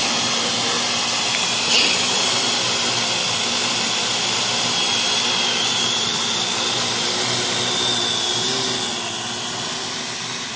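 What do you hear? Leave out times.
Parrot AR.Drone quadcopter's four rotors running with a steady whirring hiss and a faint whine. The sound fades as the drone flies off and gets louder again as it comes back close.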